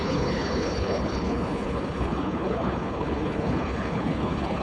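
Train running through station tracks: the wheels squeal in several steady high tones that fade out about one and a half seconds in, over a continuous rolling rumble, with one short rising squeal near the end.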